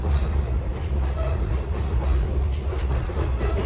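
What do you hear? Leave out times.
Ride noise inside a moving former Union Pacific caboose: the steady low rumble of the car rolling on the rails, with scattered clicks and rattles from wheels and car body.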